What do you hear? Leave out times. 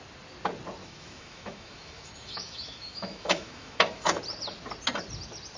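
Irregular metallic clicks and knocks of hand tools working on the bolted steel blades of a rotary tiller, with short pauses between bursts. Birds chirp in the background.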